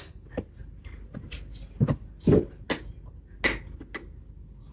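Scattered light clicks and knocks of objects being handled and set down, with two louder knocks about two and a half and three and a half seconds in.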